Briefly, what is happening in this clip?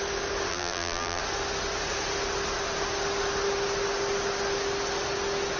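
Water spraying steadily from a hand-held dog-wash shower nozzle onto a dog's wet fur, over a steady hum.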